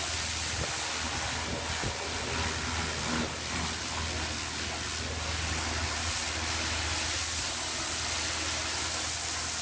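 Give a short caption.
Pressure washer running continuously: a steady low motor hum under the hiss of the high-pressure jet spraying onto concrete.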